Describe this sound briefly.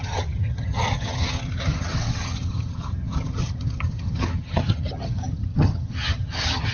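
Hands working a car seat's upholstery and foam: irregular rubbing and scraping of material with small clicks.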